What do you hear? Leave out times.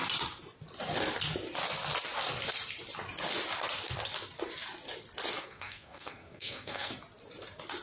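A person chewing a mouthful of shawarma wrap, with irregular wet smacks and clicks from the mouth.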